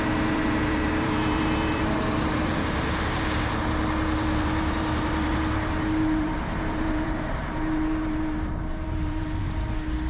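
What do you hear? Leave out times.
Tadano ATF 180G-5 all-terrain crane's diesel engine running steadily close by.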